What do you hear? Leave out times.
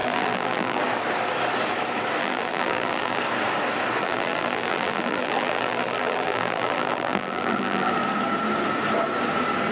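50-litre meat bowl cutter running steadily, its knives spinning in the turning bowl as they chop chicken meat and ice into an emulsion, with a couple of steady tones over the machine noise.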